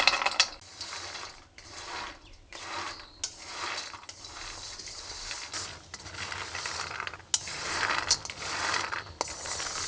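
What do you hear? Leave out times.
A small fire crackles faintly with scattered ticks.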